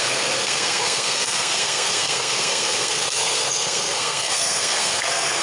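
Steady outdoor background: an even high hiss, insect-like, with a few faint scattered ticks and no monkey calls.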